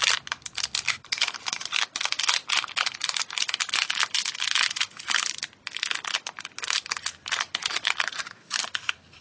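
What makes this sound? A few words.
plastic bag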